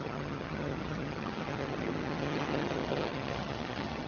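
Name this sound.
surf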